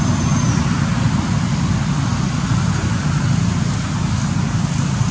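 Steady low rumble of outdoor background noise, with a brief faint high whistle near the start.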